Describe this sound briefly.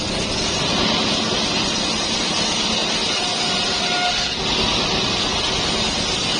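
Band sawmill running steadily, its blade cutting lengthwise through a trembesi (rain tree) timber block; an even, unbroken noise with no pauses.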